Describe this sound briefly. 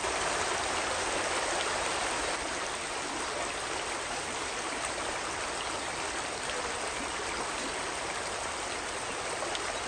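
A small waterfall cascading over rocks into a stream.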